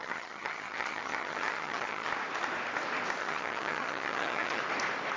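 Audience applauding: many hands clapping at a fairly even level.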